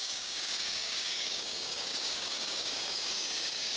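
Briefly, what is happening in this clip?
Loud steady hiss of a body sliding fast down a steep snow slope in an uncontrolled glissade, snow scraping and spraying past with wind on the microphone.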